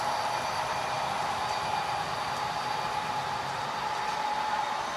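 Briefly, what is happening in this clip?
Model freight trains running on the layout's track and helix: a steady whir of locomotive motors and wheels on the rails.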